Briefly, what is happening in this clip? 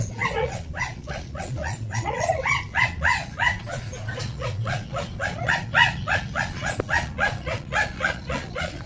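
A litter of young Phu Quoc ridgeback puppies making many short, high yips and whines.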